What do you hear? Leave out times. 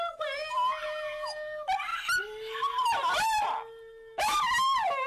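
Rat terrier howling along with a woman who howls with him: several long, wavering howls rising and falling in pitch.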